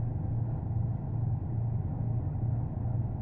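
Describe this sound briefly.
Setra S 315 NF city bus's rear-mounted diesel engine idling steadily while the bus stands still.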